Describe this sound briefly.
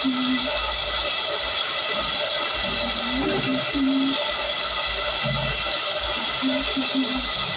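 Steady hiss of onions and grated tomatoes sizzling in a cooking pot.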